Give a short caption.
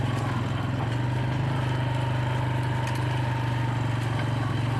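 ATV engine running steadily while riding a leaf-covered woods trail.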